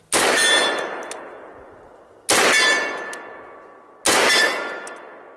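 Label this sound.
rifle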